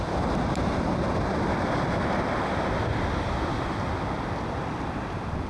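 Sea surf washing onto a beach, with wind buffeting the microphone; the rush swells in the first second or two and then slowly eases. A couple of light clicks near the start.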